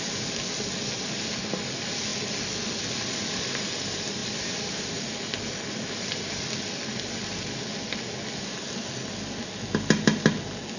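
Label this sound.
frying vegetables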